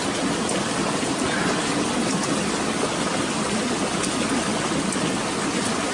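Steady rushing of flowing stream water, with a few faint clicks over it.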